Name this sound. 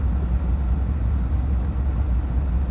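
rumble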